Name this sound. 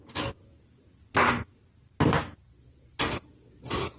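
oven rack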